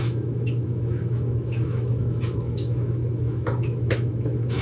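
A steady low hum in a small room, with a few brief clicks and rustles of handling at the start and in the last couple of seconds.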